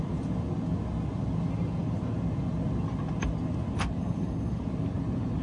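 Cabin noise of a Boeing 777-300ER taxiing: the GE90 engines at idle and the rolling gear make a steady low rumble, heard from inside over the wing. A couple of faint clicks come a little past halfway.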